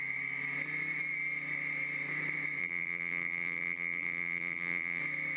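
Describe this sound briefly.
Brushless motors and propellers of a quadcopter, heard from a camera mounted on its own frame.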